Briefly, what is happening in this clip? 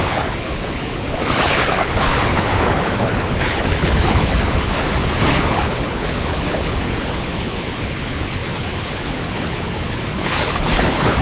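Thunderstorm ambience: a steady rush of rain and wind broken by several sharp thunder cracks.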